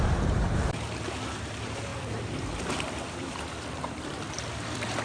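Sea water sloshing and splashing around a small boat, with a steady low hum under it. A louder low rumble in the first second cuts off abruptly.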